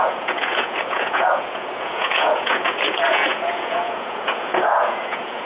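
Footsteps on a concrete walk as a series of short, sharp clicks in quick irregular runs, with a dog barking a couple of times, heard through a doorbell camera's small microphone.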